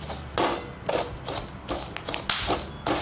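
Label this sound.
skimmer stirring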